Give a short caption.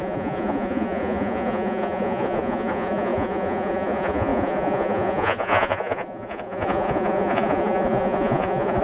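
A 1987 Ford Ranger's 2.9 L Cologne V6 running with road noise, heard from inside the cab while driving.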